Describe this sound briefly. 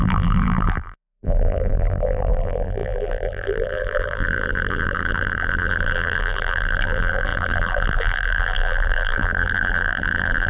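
Muffled underwater noise from a camera held below the surface.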